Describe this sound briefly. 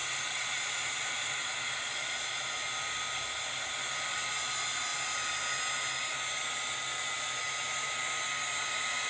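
Small handheld craft heat gun running steadily: a constant rush of blown air with a thin whine, played over wet acrylic pour paint.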